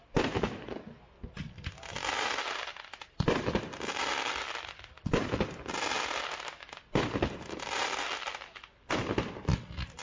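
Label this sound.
fireworks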